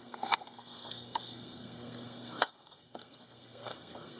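A few light clicks and knocks from plastic toy blasters being handled, the sharpest about two and a half seconds in, over a faint steady low hum.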